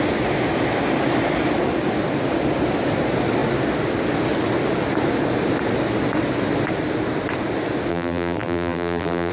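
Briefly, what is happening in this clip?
Fast river rushing steadily over rocks.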